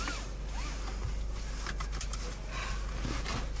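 A stopped car's engine idling, heard as a steady low hum inside the cabin, with a sharp click a little over two seconds in.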